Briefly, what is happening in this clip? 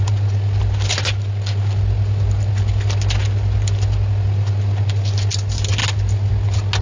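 A steady low hum, with scattered crinkles and crackles of a self-adhesive marble-pattern vinyl film being unrolled, handled and pressed onto a countertop.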